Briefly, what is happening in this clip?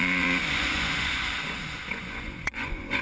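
Motocross dirt bike engine revving up and down over and over as it is ridden hard around the track, with scattered knocks and clatter from bumps and landings.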